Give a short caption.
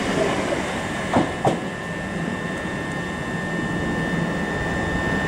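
A train moving past, its wheels clattering over the rail joints with many short clicks.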